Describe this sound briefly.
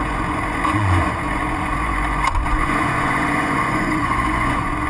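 Sport motorcycle engine idling steadily.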